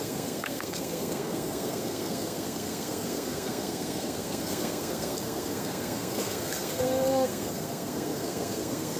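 Fast mountain river rushing over boulders in a steady, loud wash of water noise. About seven seconds in, a short pitched sound lasting about half a second rises briefly above it.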